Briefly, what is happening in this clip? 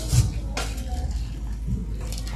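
Kitchenware being handled: several clinks and knocks of dishes and utensils.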